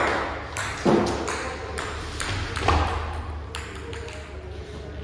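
Table tennis rally: the ball clicking sharply off the bats and the table, a few irregular clicks a second.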